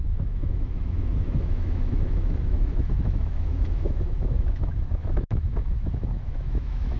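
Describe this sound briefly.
Inside the cabin of a 2007 BMW 328i: its straight-six at light throttle with road and wind noise, a steady low rumble that eases off as the car slows and the revs fall.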